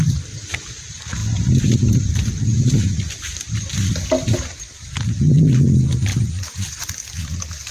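Heavy breathing of a tired person walking, in two long, low swells.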